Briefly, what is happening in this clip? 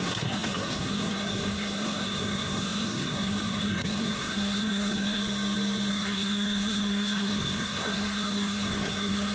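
Protex industrial sewing machine.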